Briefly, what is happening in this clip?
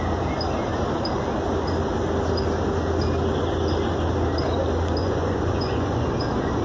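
Outdoor ambience.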